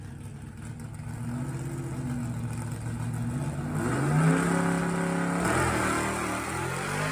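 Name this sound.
car engine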